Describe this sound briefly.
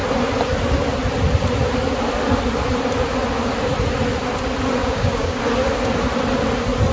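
Honeybees buzzing in a steady hum as they fly around an opened hive.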